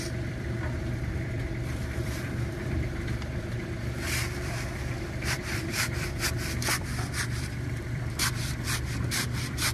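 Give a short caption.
Shovel blade scraping and jabbing into gritty backfill around a wooden fence post.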